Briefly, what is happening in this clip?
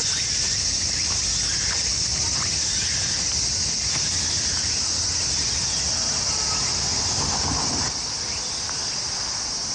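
A steady, high-pitched drone of insects in the trees.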